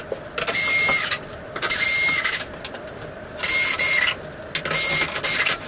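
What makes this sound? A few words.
cordless drill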